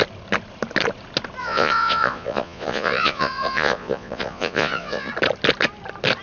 greifswald, fischmarkt: brunnen - the city, the country & me: fountain
gurgling drain of a fountain, playing children
the city, the country & me: october 7, 2010